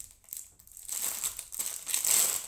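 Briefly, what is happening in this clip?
Plastic retail packaging on a new hairbrush being cut with scissors, torn and crinkled off in scattered bursts of rustling and clicking.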